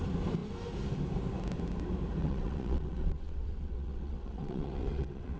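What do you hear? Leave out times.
Freight cars of a manifest train, covered hoppers and tank cars, rolling past on the rails with a steady rumble of wheels on track.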